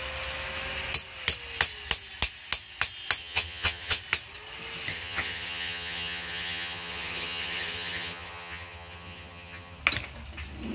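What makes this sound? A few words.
hammer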